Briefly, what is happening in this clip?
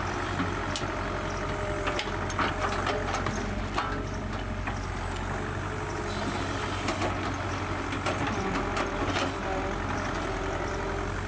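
Caterpillar E120B excavator's diesel engine running steadily while it works in wet mud, with several sharp clanks and knocks from the bucket and arm scattered over the engine sound.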